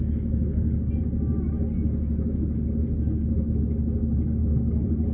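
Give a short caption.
Steady low drone of a river cruise ship's engines, with a constant deep hum that neither rises nor falls.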